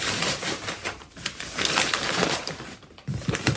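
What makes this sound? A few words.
wrapping paper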